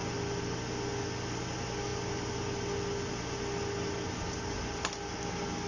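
Steady fan-like hum and hiss, with a quick pair of small sharp clicks about four and a half seconds in as a plastic pry tool works against a video laryngoscope's plastic housing and rubber ring.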